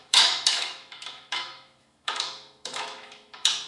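Drum key turning the tension rods on a rack tom: a string of sharp, irregular metallic clicks and taps, each ringing briefly.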